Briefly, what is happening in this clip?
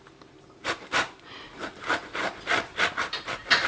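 Lemon peel rasped across the fine teeth of a flat stainless-steel hand grater, zesting the rind.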